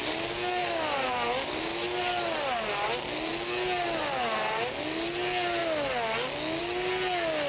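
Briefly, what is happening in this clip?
Hand-held electric die grinder cutting a groove into a block of ice.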